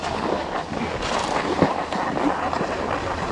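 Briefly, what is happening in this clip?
Skis scraping over groomed piste snow as the skier sets off.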